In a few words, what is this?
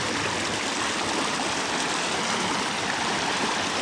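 stream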